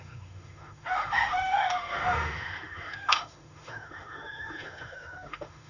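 A rooster crowing once, starting about a second in and lasting about a second and a half, followed by a single sharp click.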